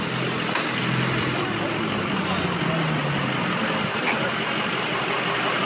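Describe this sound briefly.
Off-road pickup truck's engine running as it drives.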